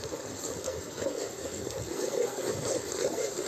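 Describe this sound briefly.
Ginger paste frying in hot oil in an aluminium pot, a steady sizzle, while a long steel spoon stirs it, scraping the pot with a few sharp clinks.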